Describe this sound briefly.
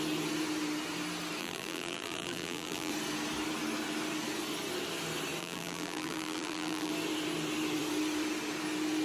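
Shark Stratos upright vacuum running on carpet: a steady motor whine with the brushroll sweeping the pile.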